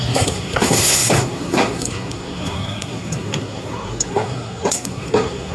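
Scattered clicks and knocks from hands working thekua dough close to the microphone, with a short hiss about half a second in.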